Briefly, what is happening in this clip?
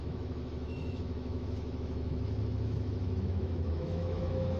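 Cabin sound of a 2007 New Flyer D40LFR diesel city bus under way: a steady drone of engine and road rumble, with the engine note drifting up and down. Four sharp clicks or rattles are spaced through it.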